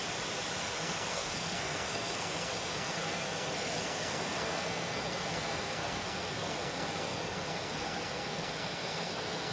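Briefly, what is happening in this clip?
Boeing 737-800's CFM56-7B jet engine starting: a steady whine and rush of air.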